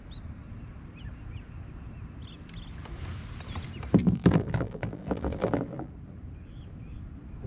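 A burst of knocks and clattering about four seconds in, lasting under two seconds, from a fishing rod and reel being handled on a kayak, over a low steady rumble.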